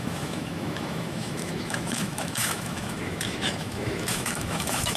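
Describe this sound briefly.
Wire-mesh fencing and dry brush being handled by hand.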